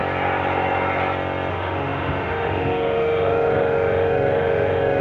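Steady hum of a running motor, level and unchanging in pitch, with one mid tone growing stronger about halfway through.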